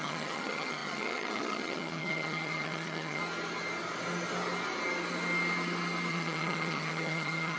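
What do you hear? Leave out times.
Vintage Royal commercial upright vacuum cleaner running on carpet, pushed back and forth. A steady motor hum and whine.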